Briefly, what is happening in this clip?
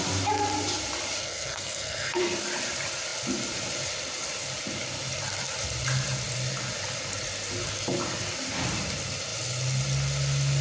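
Pot of water with rice and vegetables boiling: a steady bubbling hiss, with a few sharp clicks of a spoon stirring against the aluminium pot.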